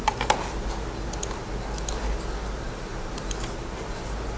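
Computer mouse clicking a few times, some clicks in quick pairs, over a faint low hum.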